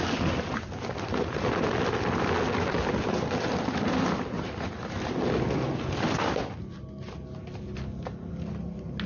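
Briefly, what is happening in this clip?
Soil pouring out of a plastic sack into a pot, with the sack crinkling and rustling.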